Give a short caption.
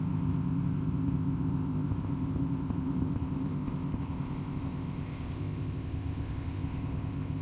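1996 Harley-Davidson XLH883 Sportster's 883 cc Evolution V-twin pulling away.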